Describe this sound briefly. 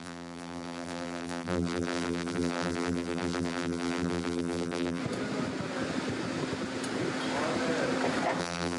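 Workshop sounds.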